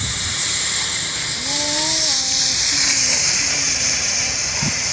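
Oxy-fuel cutting torch hissing steadily as its flame cuts through steel plate.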